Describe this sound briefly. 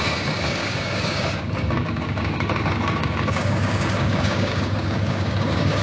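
Motor-driven meat grinder running steadily with a low hum while grinding soap, its auger pushing the soap out through the cutting plate.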